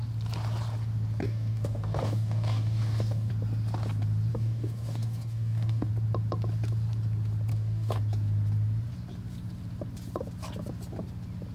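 Hands tossing and pressing battered onion in a metal tray of dry flour: soft rustling with scattered light taps and clicks. Underneath is a steady low hum that gets quieter about nine seconds in.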